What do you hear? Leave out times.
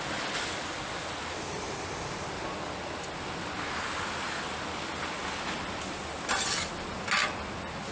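Food sizzling on a flat iron griddle, with scraping and clatter of metal tools against the plate.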